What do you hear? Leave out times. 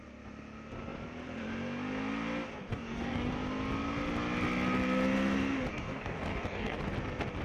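Motorcycle engine accelerating hard.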